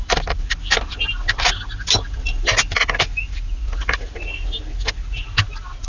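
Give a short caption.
Scattered clicks, taps and clatter of hand tools and the induction cooktop's plastic casing being handled while the unit is put back together and closed, over a low steady hum.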